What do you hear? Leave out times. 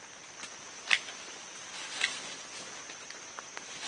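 Hand loppers snipping through small branches.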